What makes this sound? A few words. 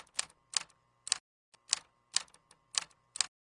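typewriter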